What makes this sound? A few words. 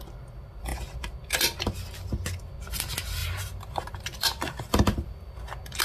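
paper cutting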